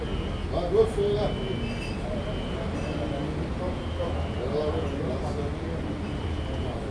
Old Bazar in Girne - from inside
Interieur of the Old Bazar, almost empty